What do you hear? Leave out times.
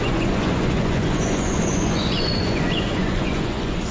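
Outdoor nature ambience.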